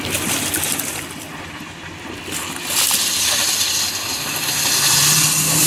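Yamaha outboard on a Wildcat 460 ZCR rigid inflatable boat running at speed, its hull throwing spray. The engine is faint at first and grows louder over the last couple of seconds as the boat comes close.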